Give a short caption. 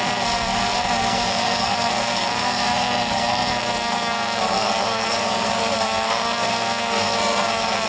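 DJI Phantom 3 Standard quadcopter's motors and propellers whining steadily as it hovers, the pitch wavering slightly as the motors adjust.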